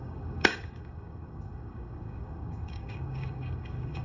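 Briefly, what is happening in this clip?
Small surprise Easter egg being worked open by hand.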